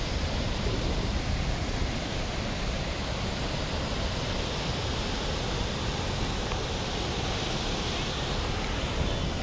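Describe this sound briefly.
River water pouring through the gated openings of a weir-cum-causeway and churning white below it: a steady, even rushing that does not let up.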